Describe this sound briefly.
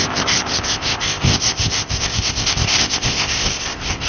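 Rapid back-and-forth hand scrubbing with an abrasive on the hull of a Novacraft Prospector canoe, scuffing the surface where D-ring pads are to be glued.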